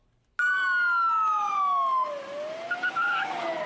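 Police car siren wailing. It cuts in about half a second in, falls slowly in pitch for about two seconds, then rises again, over a haze of street noise.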